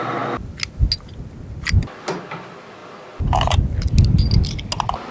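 A metal lathe running steadily, cutting off under half a second in, followed by a few sharp metallic clicks. From about halfway, a low wind rumble with cartridges clicking as they are pressed into a rifle magazine.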